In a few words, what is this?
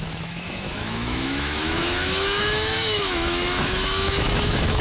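motorcycle engine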